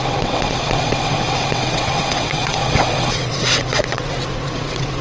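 Rice and vermicelli pilaf simmering in a covered pan on a low gas flame: faint, irregular pops and ticks as the last of the water bubbles off and is absorbed, with a steady low hum underneath.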